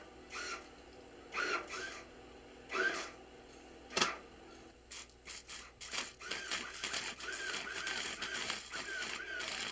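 Electric arc welder tack-welding a steel nut to a barbecue-grill-grate trigger pan: a few short crackling arc strikes, then from about halfway a steadier sputtering crackle that stops just before the end.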